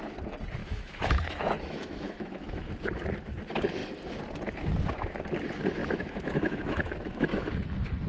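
Mountain bike rolling over a stony dirt trail: tyres crunching on loose gravel, with frequent short knocks and rattles as the bike jolts over bumps.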